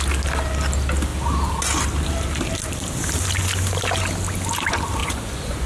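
Hot blanched napa cabbage leaves dropped and pushed down with metal tongs into a plastic basin of cold water: light splashes and drips, with a few sharp clicks, over a low steady hum.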